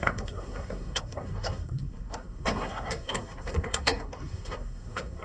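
Caravan safety chain being fitted to a tow bar: steel chain links and fittings clinking, with irregular small clicks and taps.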